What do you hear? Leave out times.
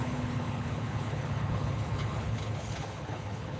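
International truck's diesel engine running steadily, heard from inside the cab as a low drone.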